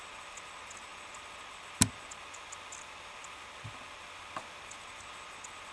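A single loud, sharp knock about one and a half seconds in, then two fainter thumps, over a steady background hiss.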